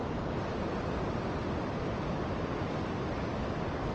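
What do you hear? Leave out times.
Steady rush of shallow river water flowing over rocks, a constant even noise that does not let up.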